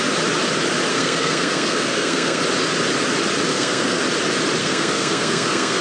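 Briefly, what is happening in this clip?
Zengoro Falls, a waterfall dropping into its plunge pool, giving a steady, even rush of falling water.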